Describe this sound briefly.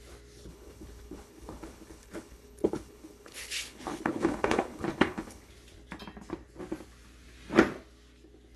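Paper towel rubbing and wiping a kennel's floor tray, with rustling and a few sharp knocks of the tray.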